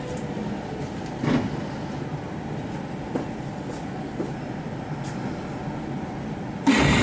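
Interior running sound of a Kintetsu 1259 series motor car with a Hitachi GTO VVVF inverter as the train comes to a stop: the inverter's falling whine fades out just after the start, leaving a steady low rumble with a few clicks and knocks. Near the end a much louder sound starts suddenly.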